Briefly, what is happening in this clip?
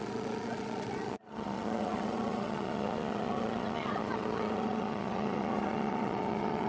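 A small gasoline engine running steadily at a constant pitch.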